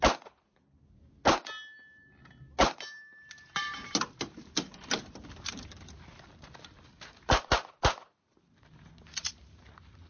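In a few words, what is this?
handgun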